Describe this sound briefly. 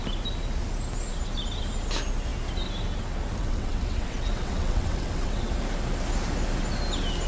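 Steady low ambient background noise.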